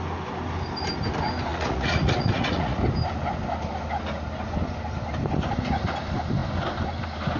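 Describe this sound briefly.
Fiat-Allis 14C crawler bulldozer's diesel engine running steadily under load as it drives, with its steel tracks clanking and giving a few brief high squeaks.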